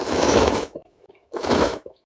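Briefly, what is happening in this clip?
Close-miked eating.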